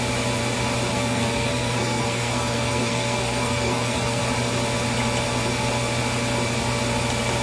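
Steady electrical hum over a faint even hiss: unchanging room tone in an empty restroom.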